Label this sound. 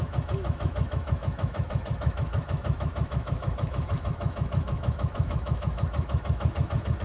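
boat engine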